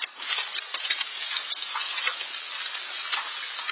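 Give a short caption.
Hailstorm: hailstones pelting down in a dense, unbroken clatter of countless small ticks, picked up through a Nest outdoor security camera's microphone.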